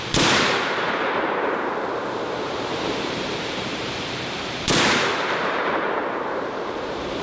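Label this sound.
rifle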